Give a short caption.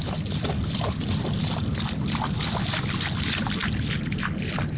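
Small waves lapping and splashing at the sandy river edge: a quick, irregular run of wet clicks over a steady low rumble.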